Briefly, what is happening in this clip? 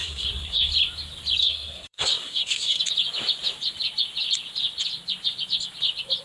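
Birds chirping.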